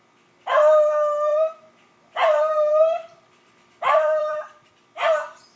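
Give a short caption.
Beagle baying at a squirrel it has chased up a tree.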